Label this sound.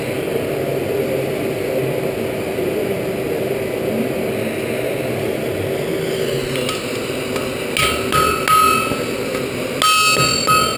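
forge and anvil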